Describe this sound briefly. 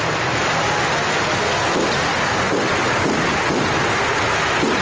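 A long string of firecrackers going off in a loud, unbroken, dense crackle of rapid cracks.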